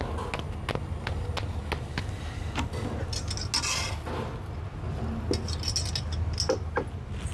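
Metal tongs (chimta) clicking and clinking against an iron tawa as a paratha is turned on a wood-fired stove, with a brief scrape about three and a half seconds in. A low steady rumble runs underneath.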